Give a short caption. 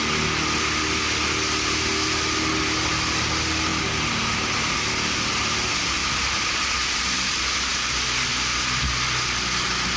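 Outboard motor of a small boat running steadily at cruising speed.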